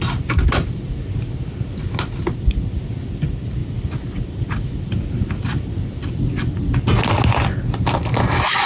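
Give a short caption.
Food sizzling in a frying pan, with small eggs frying in bell-pepper rings beside dumplings and vegetables.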